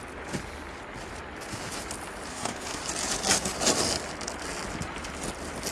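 Footsteps crunching in snow, then a large cardboard box being handled and stood upright, with irregular rustles, scrapes and knocks that are loudest about three and a half seconds in, over a steady outdoor hiss. A tune starts near the end.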